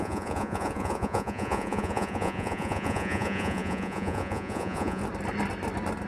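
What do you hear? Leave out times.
Sherp ATV's diesel engine idling steadily.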